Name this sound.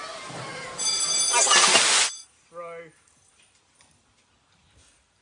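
children's voices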